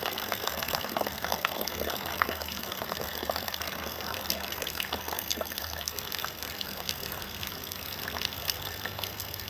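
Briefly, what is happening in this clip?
A steady stream of water splashing into a shallow muddy puddle: an even, unbroken rush made of many small splashes.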